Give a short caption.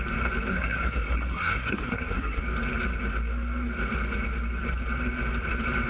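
Polaris RZR side-by-side's engine running steadily while driving, over a heavy low rumble; the engine note rises briefly a couple of times with the throttle.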